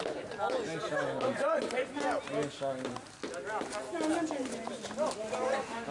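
Onlooking crowd of young people talking and calling out over one another, with words too indistinct to make out, and a scatter of sharp clicks and knocks at irregular intervals.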